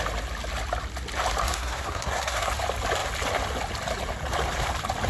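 Shallow river water running steadily over stones, with faint scattered rustles and ticks from a nylon cast net and sack being handled at the water's edge.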